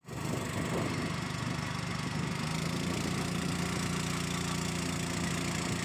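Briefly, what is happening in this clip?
A wooden motorboat's engine running steadily while the boat is underway, a continuous low hum.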